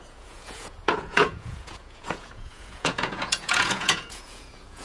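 A mug and small metal lanterns being set down on the wooden slat shelves of a folding metal-framed rack: scattered knocks and clicks with light rubbing, two sharp ones about a second in and a run of them from about three to four seconds in.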